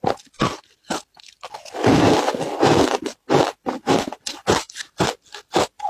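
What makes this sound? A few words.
ice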